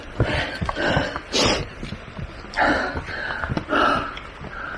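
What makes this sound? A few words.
breathing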